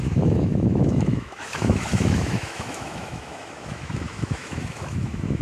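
Wind buffeting the microphone, then a dog splashing into the river about one and a half seconds in and paddling off through the water.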